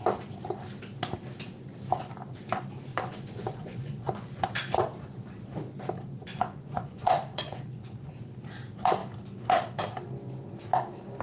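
White plastic rice paddle tapping and scraping against a stainless steel mixing bowl while sushi rice is stirred with vinegar: irregular clinks and knocks, a few every second.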